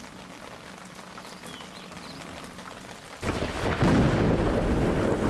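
Thunderstorm: steady rain, then a sudden loud clap of thunder about three seconds in that rolls on.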